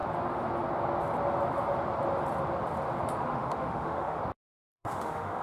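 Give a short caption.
Steady outdoor background rumble, like distant road traffic.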